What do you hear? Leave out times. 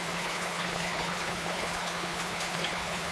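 Steady rain with scattered raindrop ticks, over a constant low hum.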